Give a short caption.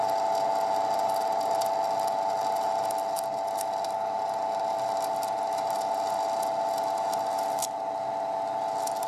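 Maja flake ice machine running: its Bitzer Type 1 open-drive refrigeration compressor on a 750 W single-phase motor and the drum drive give a loud, steady drone.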